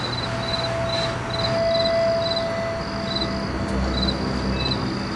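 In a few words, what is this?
cricket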